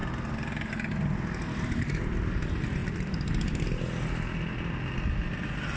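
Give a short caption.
A procession of motor scooters and motorcycles riding past one after another, their engines rising and falling in pitch as each goes by.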